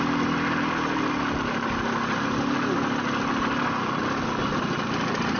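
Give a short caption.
Babetta moped's 50 cc single-cylinder two-stroke engine running while riding along a rough forest dirt track, its note holding fairly steady with small shifts in pitch.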